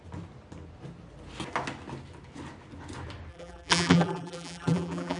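Cardboard shipping box being torn open by hand, packing tape ripping and flaps pulled apart, in short rasps with the loudest rip about four seconds in and another about a second later.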